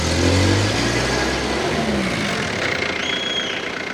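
Street traffic: a motor vehicle's engine running past, its note rising and falling over the first two seconds, over a steady low rumble.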